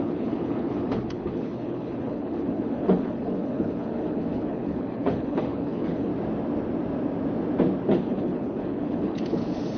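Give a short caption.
Car driving across a steel truss bridge, heard from inside the cabin: a steady tyre and road rumble with scattered knocks as the tyres roll over the joints in the bridge deck.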